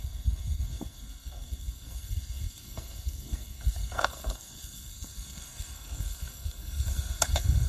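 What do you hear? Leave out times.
Food frying in a metal pan over an open twig fire.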